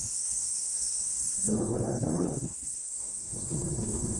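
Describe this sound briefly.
Steady high-pitched buzzing of cicadas in summer woodland, with irregular bouts of low rumbling noise on the microphone.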